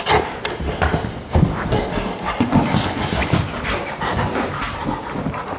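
A Rottweiler panting. Scattered knocks and thumps come in between as it moves about with a plastic Jolly Ball.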